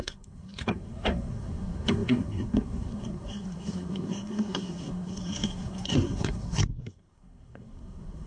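Metal tools and parts being handled: scattered sharp clicks and knocks over a steady low hum. Near the end the sound nearly cuts out for a moment, then fades back up.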